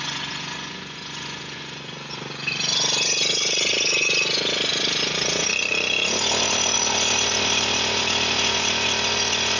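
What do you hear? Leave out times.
Petrol brush cutter engine idling steadily.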